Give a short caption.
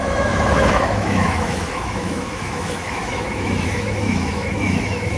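A train passing through.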